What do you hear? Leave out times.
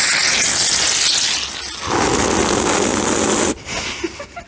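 A can of Guinness Draught pulled open: light handling clicks.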